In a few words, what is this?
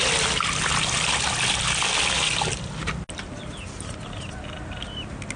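water splashing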